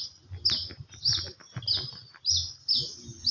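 A bird repeating a short, high note that falls in pitch, roughly every half second and over and over. Faint low thuds sit beneath it, and there is one sharp click about a second in.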